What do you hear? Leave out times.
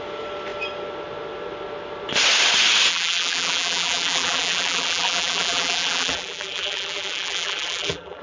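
Hitbox HBC45 IGBT plasma cutter cutting steel strip.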